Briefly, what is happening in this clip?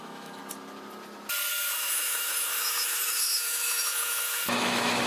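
Shop machines in quick succession: a steady motor hum.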